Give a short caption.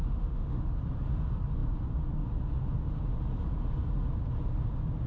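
Steady low road and engine rumble of a car driving at highway speed, heard from inside the cabin, with a few faint ticks.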